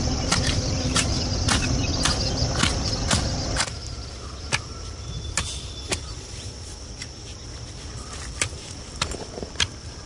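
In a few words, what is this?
chopping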